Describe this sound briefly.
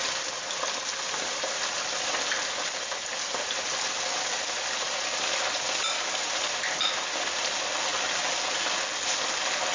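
Chopped onions and ginger-garlic paste frying in oil in a pan: a steady sizzle with scattered small crackles.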